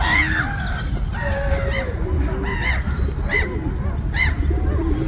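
Park waterbirds calling: a string of short calls, roughly one a second, from the birds the walker calls "so noisy".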